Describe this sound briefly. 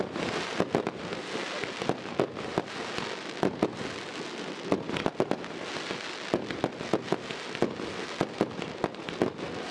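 Fireworks display in a dense barrage.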